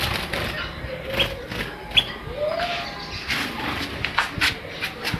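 Small cage birds giving a few short, high chirps, with scattered light clicks around the cage.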